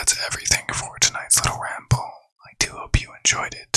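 Soft whispering close into a microphone, broken by several sharp clicks.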